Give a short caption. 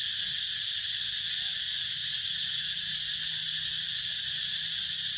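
Insects shrilling in a steady, high-pitched chorus.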